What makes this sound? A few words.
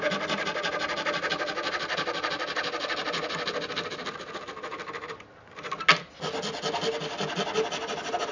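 handsaw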